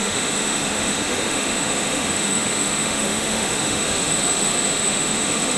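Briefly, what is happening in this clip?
Lockheed C-130J Super Hercules turboprop engines running on the ground.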